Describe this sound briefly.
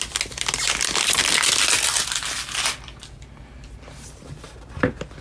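Sealing tear strip of a new iPhone box being pulled off and crinkled.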